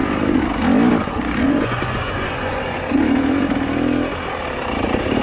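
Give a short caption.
KTM 250 XC-W two-stroke dirt bike engine worked on and off the throttle at low speed. The note rises and falls and drops away several times between bursts, with scattered knocks.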